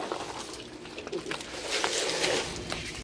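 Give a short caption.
Two sea otters crunching and chewing spiny sea urchins: irregular wet crackling, smacking and crunching of shell and spines, with short grunts.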